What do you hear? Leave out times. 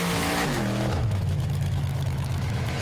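Engine of a stripped-down, Jeep-style mud buggy revving hard again and again as it churns through a mud pit, its pitch climbing and dropping several times.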